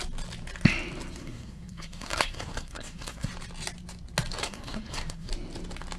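Foil wrapper of a trading-card pack being torn open and crinkled by gloved hands: faint, irregular crinkling with a few sharper rips.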